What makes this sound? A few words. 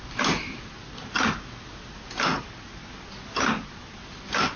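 ticking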